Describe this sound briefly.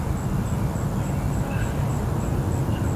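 Birds calling over a steady low rumble.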